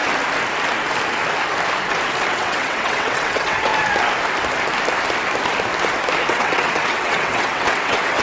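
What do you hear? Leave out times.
Audience applauding steadily, a dense wash of many people's hand claps.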